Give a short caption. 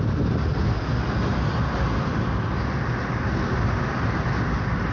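Steady road and wind noise of a car driving along at speed, heard from inside the cabin.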